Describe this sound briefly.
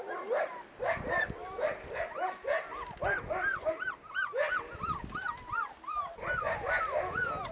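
Husky puppies whimpering and squealing.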